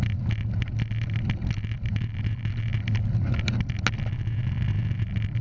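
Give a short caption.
Motor vehicle on the move: a steady low engine and road rumble, with many short clicks and knocks over it.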